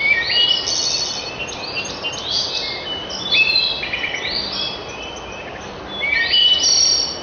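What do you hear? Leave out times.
A chorus of songbirds.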